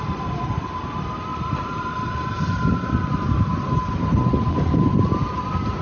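An R142-type subway train approaches on elevated track, its rumble growing louder. Over it an emergency-vehicle siren wails, slowly rising and falling, above a steady high tone.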